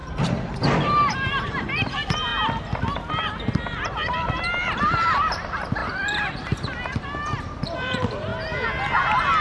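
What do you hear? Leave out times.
Women footballers shouting and calling to one another across the pitch, with a few dull thuds of the ball being kicked.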